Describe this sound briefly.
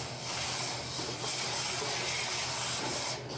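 Plastic party cups sliding and scraping fast across a wooden tabletop as they are shuffled, a continuous rubbing broken by a few brief pauses.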